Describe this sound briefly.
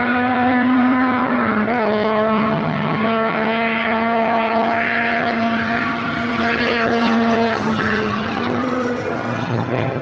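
Škoda Fabia RS race car's engine revving hard under acceleration. The pitch climbs and drops back sharply at each of several gear changes.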